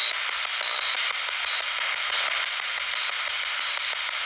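Loud, steady radio static hiss broken by a run of regular faint clicks, as from a ghost-hunting spirit box sweeping through radio frequencies.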